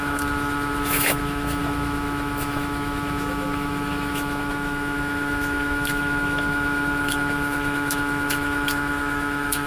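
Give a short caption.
A steady electrical hum of several pitched tones. Over it come scattered soft clicks and squishes of chewing and of fingers mixing rice and tofu on a wooden board.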